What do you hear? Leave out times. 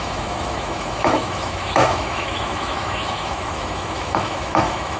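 Chicken pieces frying in a pan: a steady sizzle with sharp clicks scattered irregularly over it, about fifteen, some in quick pairs.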